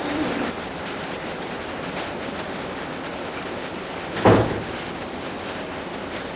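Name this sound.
insect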